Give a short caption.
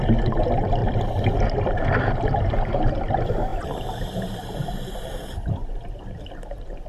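Underwater recording of a scuba diver breathing through a regulator.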